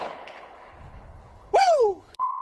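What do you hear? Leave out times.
Rapid string of 9mm shots from a Glock 19X fitted with a GFLEX binary trigger, which fires on both the pull and the release of the trigger.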